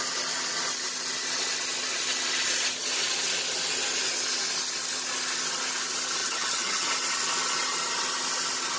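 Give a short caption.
Everlast PowerPlasma 60 plasma cutter's arc hissing steadily as the CNC machine torch cuts sheet metal, over the steady hum of the table's downdraft blower.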